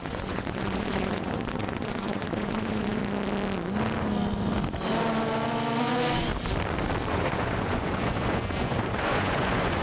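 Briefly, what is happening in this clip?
Camera drone's motors and propellers heard from the onboard camera: a steady buzzing hum with wind rush.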